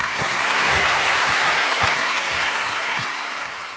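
Audience applause that builds over the first second, holds steady, and fades away near the end.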